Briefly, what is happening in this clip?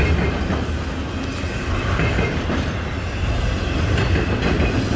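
Freight train cars, double-stack container well cars among them, rolling past close by: a steady, loud rumble of wheels on rail with clickety-clack over the rail joints.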